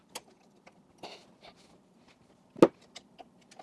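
A steel pick scraping and clicking against a seized circlip in a universal-joint bearing cup. The circlip has both ends broken, and the pick is being levered in a small hole drilled through it. Scattered light ticks are followed by one sharp, louder metal click just before three seconds in.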